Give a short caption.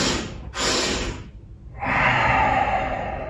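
A man doing cobra breathing: two quick, sharp sniffs in through the nose.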